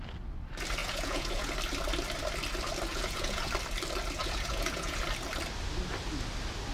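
Thin stream of water falling from mossy rocks into a stone basin, splashing and trickling. It starts about half a second in and turns softer and duller near the end.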